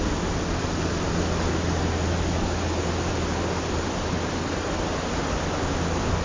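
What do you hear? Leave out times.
River water rushing over shallow rapids: a steady, even rush.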